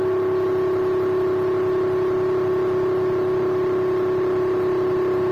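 Graco X-Force HD handheld airless sprayer's pump motor running steadily under load while the gun sprays paint, a loud constant whine with one strong steady pitch.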